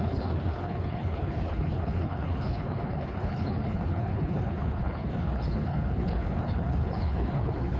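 Outdoor background rumble, steady and low, with faint short high chirps every second or so.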